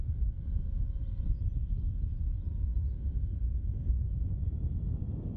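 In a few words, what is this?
model aircraft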